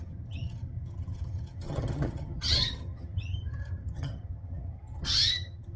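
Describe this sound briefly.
Canaries chirping.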